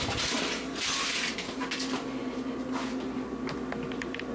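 Rustling handling noise as ingredients are put into a glass blender jar, then a few light clicks and taps against the glass. A steady low hum runs underneath.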